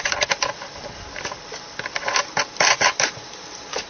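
Small clicks, taps and rubbing as wire connectors are fastened onto the plastic screw terminals of a solar electric fence charger, with a louder run of clicks about three seconds in.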